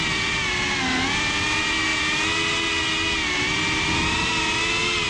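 FPV quadcopter's electric motors and propellers whining steadily, the pitch wavering up and down with throttle changes, with a dip about a second in, over a rough rushing noise.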